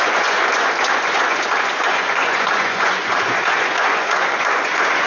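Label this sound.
crowd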